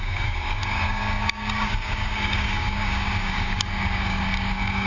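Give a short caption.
Yamaha YZF-R6 sport bike's inline-four engine running at road speed, its pitch slowly rising and falling with the throttle through the bends.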